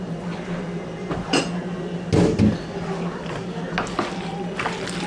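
A metal colander knocks sharply against a plastic bowl a few times, loudest about two seconds in, as drained macaroni is shaken out. Lighter clicks follow as a wooden spoon stirs the pasta in the bowl, over a steady low hum.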